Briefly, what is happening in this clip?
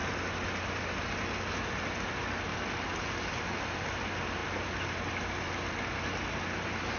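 A steady machinery hum with a broad rushing noise, unchanging throughout.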